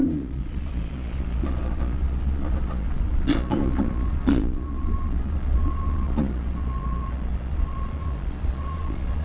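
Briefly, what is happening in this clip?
Junttan PM23 crawler pile driver's diesel engine running steadily as the machine tracks slowly up onto a lowboy trailer deck.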